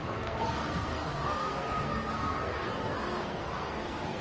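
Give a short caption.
Steady murmur of a large arena crowd.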